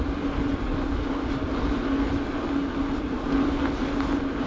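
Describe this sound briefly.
Bicycle rolling on asphalt.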